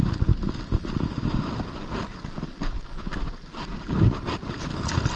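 Uneven low rumble of wind on the microphone, with a few light knocks and rattles as a bass is worked off an umbrella rig.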